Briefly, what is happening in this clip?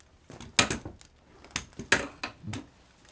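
Irregular sharp knocks and clatter from someone moving about a small room.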